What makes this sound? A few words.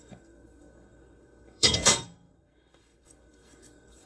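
pot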